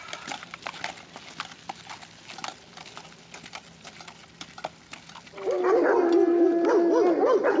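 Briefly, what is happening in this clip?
A horse walking on a gravel and dirt track: a run of light hoof clicks and crunching steps.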